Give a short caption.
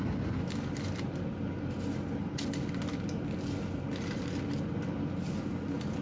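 Soft, faint rustling of clothes being handled and folded over a low steady hum.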